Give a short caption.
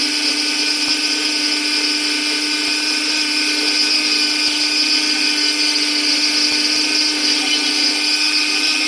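Dremel rotary tool running steadily at high speed with a high-pitched whine, its carving burr grinding into the edge of a wooden rose petal.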